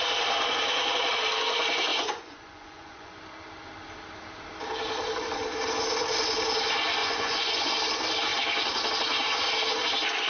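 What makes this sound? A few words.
lathe tool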